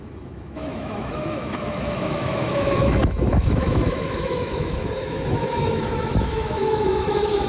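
Berlin S-Bahn electric train moving slowly along the platform, its motor whine falling slowly in pitch over a rolling rumble as it brakes. A sharp knock comes about three seconds in.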